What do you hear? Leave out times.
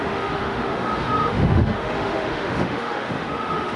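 Steady jet aircraft noise across an airport apron.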